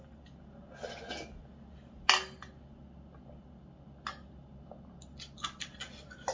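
Metal spoon clinking against a stainless steel bowl while eating: a few sharp clinks spaced out, coming more often near the end, with soft chewing between them.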